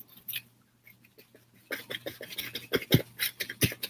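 Crumpled paper napkin dabbing paint onto a stretched canvas: quick, faint, irregular taps, a couple about half a second in, then a dense run from about two seconds in.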